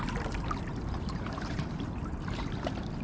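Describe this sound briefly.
Shallow estuary water sloshing and splashing around wading legs, over a steady low rumble.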